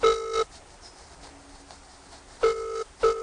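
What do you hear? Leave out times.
Phone ringback tone through a smartphone's speakerphone.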